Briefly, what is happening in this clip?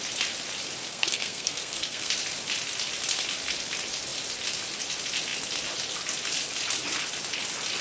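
Heavy rain pouring onto a paved driveway and lawn, heard through an open garage door: a steady hiss with many close drops ticking.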